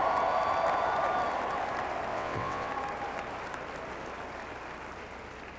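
Congregation applauding, loudest at the start and dying away over several seconds.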